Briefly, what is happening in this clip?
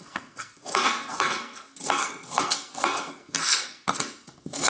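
Kitchen knife cutting a peeled raw potato into cubes on a cutting board: repeated swishes as the blade goes through the potato, each ending in a sharp tap of the blade on the board.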